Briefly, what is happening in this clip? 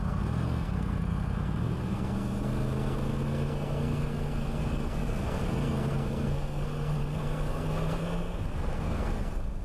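Yamaha MT-10's crossplane inline-four engine through an Akrapovic exhaust, heard from the rider's seat.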